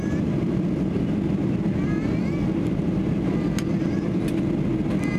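Steady roar of a Boeing 737-800's jet engines and airflow heard inside the passenger cabin during the climb after takeoff, with a few brief snatches of voices. The sound cuts off suddenly at the very end.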